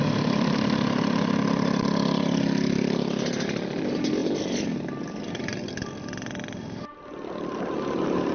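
Engines of a group of Vespa scooters running as they ride past, a steady hum loudest in the first few seconds, then rougher mixed engine noise. The sound drops out briefly about seven seconds in and returns as engine noise from among the riding scooters.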